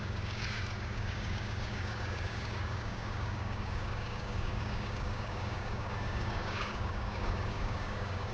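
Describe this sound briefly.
Blizzard wind blowing hard and steadily, with a heavy low rumble.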